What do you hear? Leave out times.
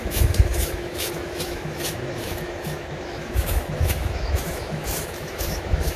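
Outdoor grass clearing with hand tools: rapid light ticks and scrapes from the tools, wind buffeting the microphone in irregular low rumbles, and a faint steady hum throughout.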